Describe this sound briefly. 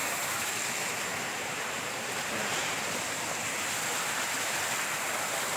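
Shallow stream flowing steadily over a rocky channel: a continuous rushing of water with no break.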